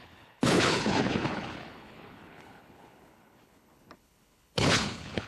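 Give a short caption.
4-inch canister firework shells (Sky Painter's The Kraken) going off.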